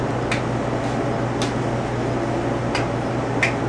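A fork's tines stabbing into a raw sweet potato, giving about four faint, sharp ticks spread a second or so apart, over a low steady hum.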